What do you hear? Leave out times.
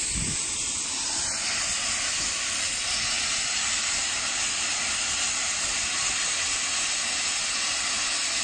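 Narrow-gauge steam locomotive hissing steam steadily.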